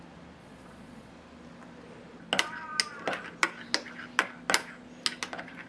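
A metal teaspoon clinking against the inside of a glass tumbler while stirring yogurt and amazake together. About two seconds in, a quick run of sharp, ringing clinks begins, about three a second.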